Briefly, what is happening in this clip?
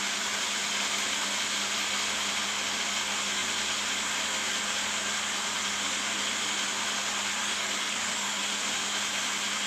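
Steady background noise: an even hiss with a constant low hum, unchanging throughout.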